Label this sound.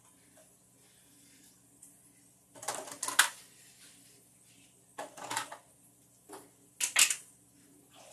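clatter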